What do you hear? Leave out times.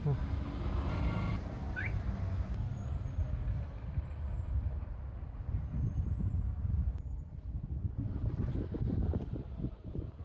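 Street traffic: a large vehicle's engine running close by.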